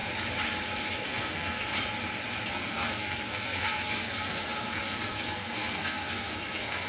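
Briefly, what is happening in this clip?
Large motor-driven lathe running steadily while a cutting tool shaves a tamarind-wood log, a continuous hiss of cutting over the machine's hum.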